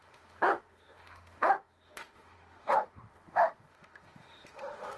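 A nine-month-old Rottweiler barking at the protection helper in front of it: four sharp single barks, about a second apart.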